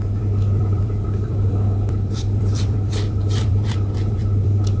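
A pastry brush stroking and dabbing beaten egg wash onto soft dough in a non-stick baking pan, heard as soft, irregular swishes and scratches. A steady low hum runs underneath and is louder than the brushing.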